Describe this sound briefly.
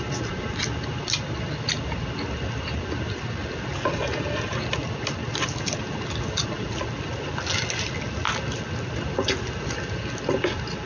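Close-miked eating: wet chewing and scattered lip smacks and clicks, with crispy fried chicken being handled and pulled apart by hand, over a steady low hum.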